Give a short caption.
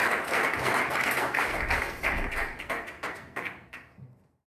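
Audience applauding.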